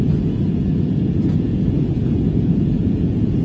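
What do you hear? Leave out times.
Steady cabin noise of an Airbus airliner in flight: the even drone of the jet engines and rushing air, heaviest in the low range, holding level throughout.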